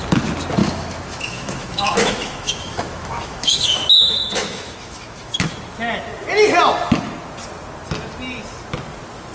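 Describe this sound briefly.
Basketball bouncing on an outdoor hard court during a pickup game: irregular dribbles and bounces with players' footfalls, and voices in the background.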